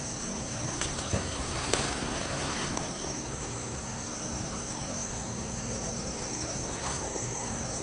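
Insects trilling steadily in a high, pulsing chorus. A few light clicks and rustles of grass being handled are heard over it, the sharpest about a second and one and a half seconds in and again near the end.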